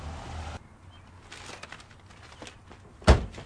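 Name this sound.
car door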